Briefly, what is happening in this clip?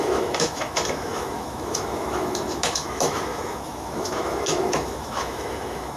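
Scattered light metal clicks and taps of a small screwdriver working the screws of a bearing retaining plate on a milling machine's spindle housing, irregular and faint.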